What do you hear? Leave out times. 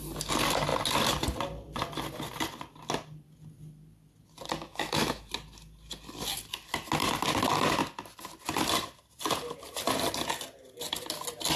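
Cardboard toy box being handled and torn open, making irregular bursts of tearing and crinkling.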